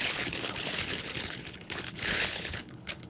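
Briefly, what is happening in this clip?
Wrapping crinkling and rustling as a packaged item is unwrapped by hand.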